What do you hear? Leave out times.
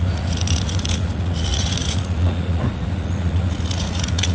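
Small blade scraping a wet slate pencil in quick, irregular short strokes, shaving off soft clay-like flakes, over a steady low hum.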